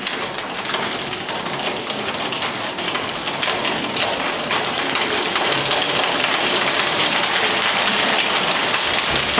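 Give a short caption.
A choir's body-percussion rainstorm.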